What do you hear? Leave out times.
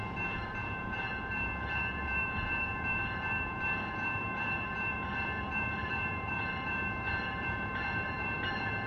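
Commuter train running through a station, with a steady whine throughout.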